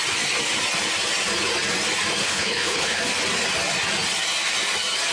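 Sunbeam Mixmaster five-speed electric hand mixer running steadily, its motor whirring and its beaters churning thick chocolate batter in a plastic bowl.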